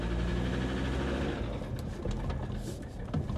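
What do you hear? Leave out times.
Mercedes OM617 five-cylinder diesel of a 1981 300TD wagon pulling under load.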